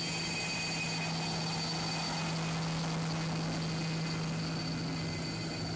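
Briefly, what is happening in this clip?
Twin AL-31F jet engines of a taxiing Sukhoi Su-27 fighter at taxi power: loud, steady jet noise with a high-pitched turbine whine.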